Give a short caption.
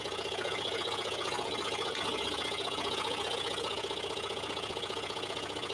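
Axminster Trade EX-16 scroll saw running, its blade cutting through a small piece of hardwood: a faint, steady mechanical hum.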